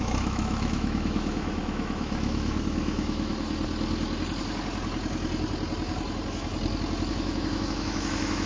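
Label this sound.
diesel engine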